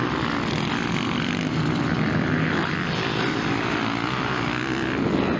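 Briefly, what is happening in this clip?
Several motocross bikes racing around a dirt track. Their engines rev up and down, the pitch rising and falling with throttle and gear changes, several engines overlapping throughout.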